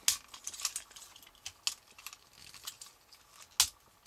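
Plastic and die-cast parts of a Blue Raker transforming robot toy clicking and rattling as they are handled and fitted together by hand. Two sharp clicks stand out, one about a third of a second in and a louder one near the end, among lighter taps.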